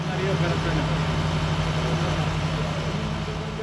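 A fire engine's motor running steadily, a constant low hum over a wash of noise, with faint voices in the background.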